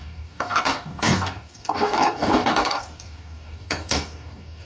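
Metal cookware clattering on a gas stovetop: sharp knocks and a scraping rattle as a frying pan is shifted on the burner grate. The loudest knock comes about a second in, and a couple of sharp clicks follow near the end.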